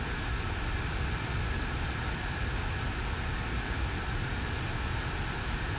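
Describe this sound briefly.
JR Freight EF200 electric locomotive standing with its equipment running.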